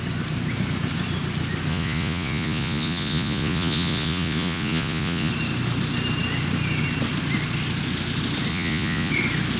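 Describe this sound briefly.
A 15-inch gauge miniature railway diesel locomotive running with its carriages, giving a steady rumble and rattle.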